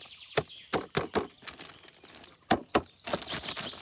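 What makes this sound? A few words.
toy car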